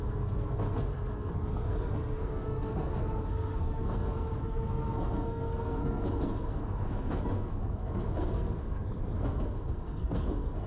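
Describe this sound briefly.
Island Line Class 484 electric train running along the track, heard from on board: a steady rumble with a motor whine slowly rising in pitch, and scattered clicks from the wheels over the rails.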